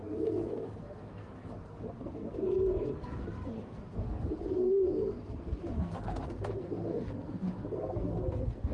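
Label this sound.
pigeon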